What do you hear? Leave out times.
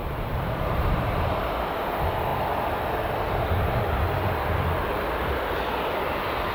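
Embraer EMB-314 Super Tucano's single Pratt & Whitney PT6A turboprop running steadily at taxi power, a distant hiss and drone. Gusty wind rumbles on the microphone.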